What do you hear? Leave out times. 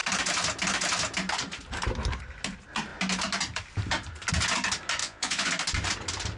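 Rustling and rapid clicking clatter in clusters, with a few low knocks, as a player moves and handles gear inside a small wooden hut.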